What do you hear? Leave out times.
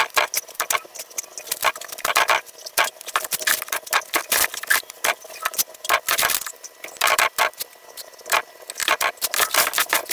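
Monitor lizard chewing and tearing raw chicken.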